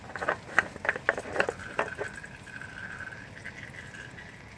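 Engine oil dripping and trickling from the oil filter mount down a makeshift plastic gutter into a drain pan: an irregular patter of drips for about the first two seconds, then a faint steady trickle that fades.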